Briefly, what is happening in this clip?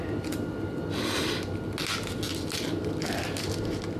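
Dry, papery onion skin crackling and rustling as it is peeled off a whole onion by hand. Scattered sharp crackles.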